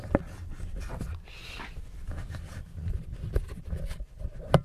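Handling noise from a handheld camera being moved about: low rubbing and rustling, with a brief scratchy rustle about one and a half seconds in. A sharp click comes about a third of a second in and another near the end.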